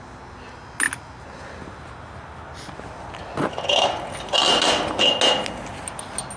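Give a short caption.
Steel gate-lift hardware (bolt, washers and flange nuts) clinking together in the hands as it is sorted and fitted.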